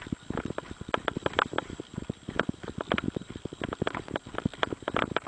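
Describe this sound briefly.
Running footsteps on a gravel road: a quick, even rhythm of crunching steps.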